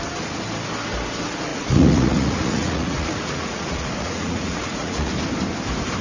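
Steady rain falling, with a low rumble of thunder about one and a half seconds in that starts suddenly and fades away slowly.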